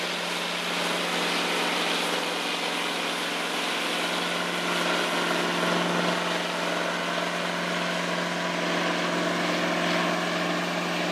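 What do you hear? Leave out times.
Two Massey Ferguson articulated four-wheel-drive tractors, a 5200 and a 4880 hitched in tandem, running their diesel engines under load as they pull a large moldboard plow. The sound is a loud, steady low drone.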